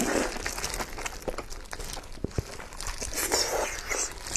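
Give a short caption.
Close-miked eating sounds: biting into and chewing braised pork hock, with meat and skin being torn from the bone by gloved hands, a steady run of sharp wet clicks and smacks.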